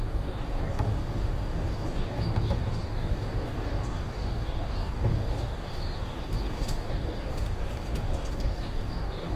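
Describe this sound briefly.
Outdoor birdsong: a small bird repeats high chirping phrases over a steady background.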